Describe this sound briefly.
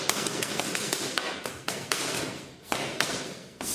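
Boxing gloves punching focus mitts with sharp slaps and thuds.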